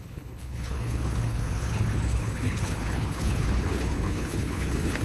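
Road traffic passing: a steady rush and rumble of vehicles that grows louder about half a second in.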